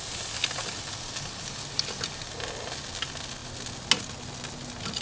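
Glaze-coated wild boar rib roasts sizzling on the hot grate of a Big Green Egg kamado grill, with scattered crackles and one sharper click about four seconds in.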